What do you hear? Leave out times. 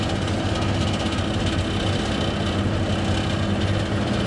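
Asphalt paver's diesel engine running steadily while it lays asphalt, a continuous heavy engine hum.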